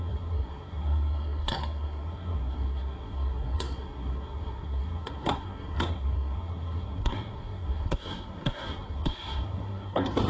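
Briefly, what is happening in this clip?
A hammer striking a seal installer to drive a new front seal into a CD4E transaxle's aluminium case.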